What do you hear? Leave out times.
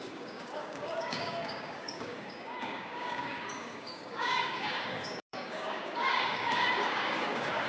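Basketball dribbled and bouncing on a hardwood gym court during play, with crowd voices echoing in a large gym.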